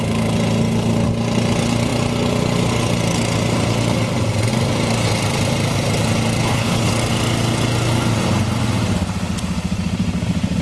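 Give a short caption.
ATV (quad bike) engine running as the quads work through a deep river ford and one is brought out of the water.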